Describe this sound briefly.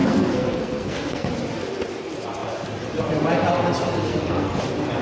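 Indistinct chatter of many voices in a large sports hall.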